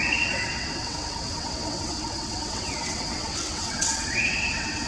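A steady, high-pitched insect drone, with short high calls near the start and about four seconds in, and a faint falling call around three seconds.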